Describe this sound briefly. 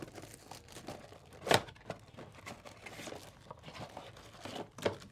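Plastic shrink wrap and foil card packs of a 2024 Topps Chrome baseball blaster box being torn open: irregular crinkling and rustling.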